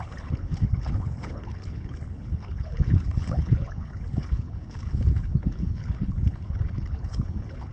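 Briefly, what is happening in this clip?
Wind buffeting the microphone in irregular low gusts, with small water splashes and lapping on calm lake water.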